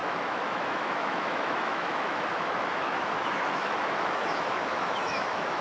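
Steady outdoor rushing noise, like wind through trees, with a few faint high chirps in the second half.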